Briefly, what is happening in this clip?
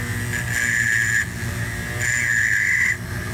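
Foot-controlled variable-speed flex-shaft rotary tool whining as its shaped burr grinds a pocket into the worn hard rubber bite plate of a metal Otto Link saxophone mouthpiece.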